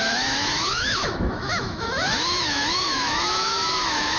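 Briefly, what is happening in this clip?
Cinewhoop FPV drone's brushless motors and propellers whining loudly as picked up by the onboard camera, the pitch rising and falling with the throttle.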